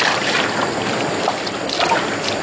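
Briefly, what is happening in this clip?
Shallow water sloshing and splashing over a steady wash of running water.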